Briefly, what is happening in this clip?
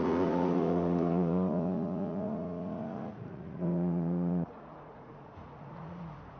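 Historic rally car engines revving hard as several cars take a corner in turn, each engine note climbing in pitch and dropping back sharply again and again as they accelerate and shift gears.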